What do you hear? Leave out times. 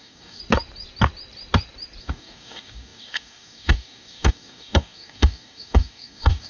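Machete chopping hollow bamboo poles.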